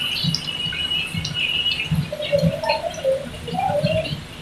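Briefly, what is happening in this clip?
Hot oil bubbling and crackling around par-fried potato fries as they are lifted out on a wire skimmer, with the odd metal click of the skimmer against the wok.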